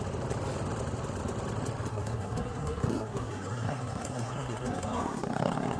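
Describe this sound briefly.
Enduro dirt bike engines idling.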